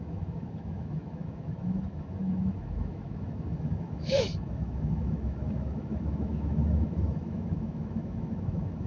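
Steady low road and engine rumble inside a car's cabin as it moves slowly in traffic. About four seconds in there is one brief, breathy, hissing sound.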